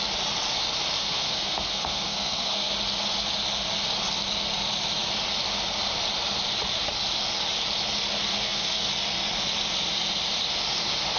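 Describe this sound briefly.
Steady road noise inside a moving vehicle: engine hum under the rush of tyres on the road.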